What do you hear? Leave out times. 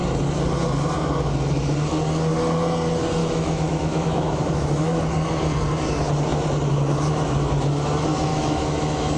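Polaris 850 Patriot two-stroke snowmobile engine running at a steady cruising speed.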